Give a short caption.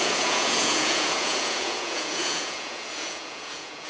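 Container freight train wagons rolling along the rails.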